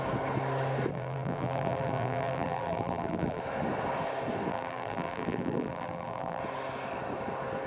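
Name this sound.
turboprop aircraft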